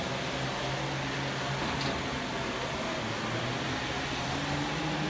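Pulling tractor's engine running hard under load as it drags a weight-transfer sled, its pitch climbing slightly near the end.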